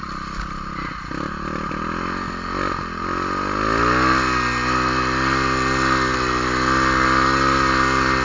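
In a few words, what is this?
snowmobile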